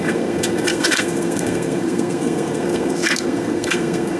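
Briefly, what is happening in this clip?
Guacamole prep at a kitchen counter: a metal spoon scooping avocado flesh from the skin and dropping it into a ceramic bowl, making scattered light clicks and taps.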